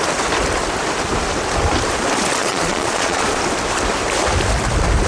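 Wind buffeting an open microphone on a beach, over the wash of small waves at the shore, with low gusty rumbles about one and a half seconds in and again near the end.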